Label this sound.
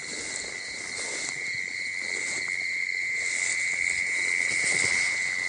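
cricket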